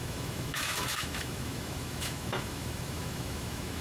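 Soft rustling of knit fabric being handled and pinned by hand: a short cluster of rustles about a second in, then a small click a little after two and a half seconds.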